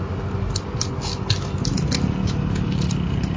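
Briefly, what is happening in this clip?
Scattered small clicks and rustles, like things being handled, over a steady low rumble.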